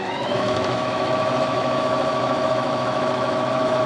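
Elna 450 electric sewing machine stitching piping into cushion fabric: its motor whine rises in pitch as it speeds up over the first half-second, then holds steady at full sewing speed.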